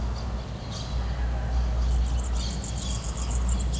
Early Morning at a downtown neighborhood Was a work day.